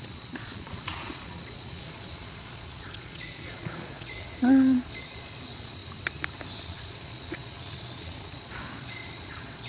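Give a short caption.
Steady chorus of insects, a continuous high buzz. A few short, falling voice-like calls cut across it.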